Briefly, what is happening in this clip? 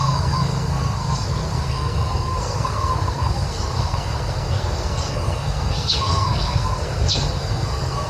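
Birds calling.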